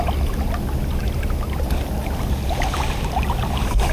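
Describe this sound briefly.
River water sloshing and gurgling close to the microphone around a wading angler, over a steady low wind rumble on the mic.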